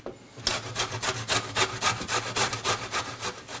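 Celeriac being grated on a stainless-steel box grater: quick, regular rasping strokes that start about half a second in.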